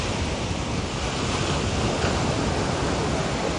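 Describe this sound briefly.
Ocean surf breaking and washing up a sandy beach.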